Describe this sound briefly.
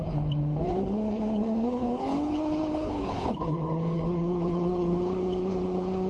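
BMW M3 engine of a TMC competition off-road racer, heard from inside the car at racing speed. It revs up and down repeatedly, with several sudden drops in pitch.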